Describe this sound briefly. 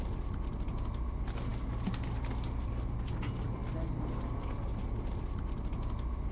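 Fishing boat's engine running steadily with a low, even drone, with irregular clicks and knocks over it.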